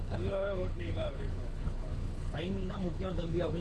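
Steady low drone of a coach's diesel engine heard from inside the driver's cab, under people talking.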